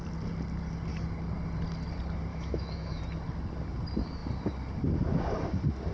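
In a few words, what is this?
water lapping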